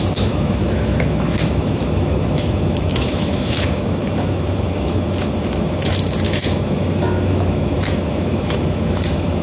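Scallions (green onions) being peeled by hand: a few faint, crisp rips and crackles as the thin outer layer is pulled off the stalks, with quiet between them.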